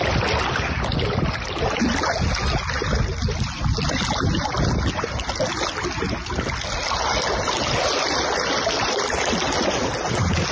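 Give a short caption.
Lake water sloshing and splashing right at the microphone as the dog swims alongside, with wind buffeting the microphone. The level rises and falls unevenly.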